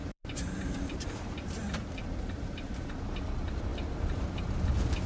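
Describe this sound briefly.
Semi-truck engine running low and steady inside the cab as the truck rolls slowly.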